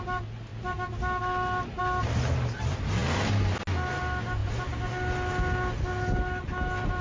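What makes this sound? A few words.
car horn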